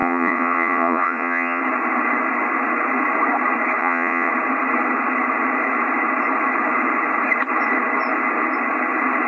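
Icom IC-756PROII HF transceiver receiving 40 m lower sideband while the dial is tuned across the band: steady band hiss, with garbled sideband voices and whistling carriers sliding up and down in pitch as the frequency changes.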